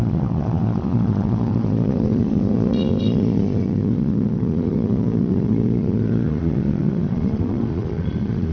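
Motorcycle engine running steadily under a heavy road rumble, with two quick high beeps about two and a half seconds in.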